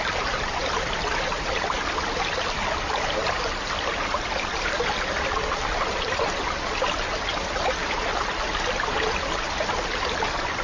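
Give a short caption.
A stream flowing steadily: an even rush of water flecked with small trickling splashes.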